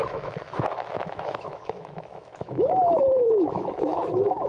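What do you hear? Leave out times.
Muffled underwater sound picked up by a submerged camera in a swimming pool: a splash as it goes under.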